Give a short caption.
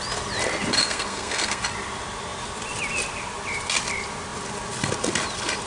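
Stones knocking and clacking now and then as they are set down by hand into a small fire ring.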